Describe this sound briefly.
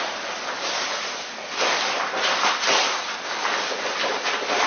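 Rustling of waterproof, windproof pants being pulled on and adjusted at the waist, in a series of irregular swishes.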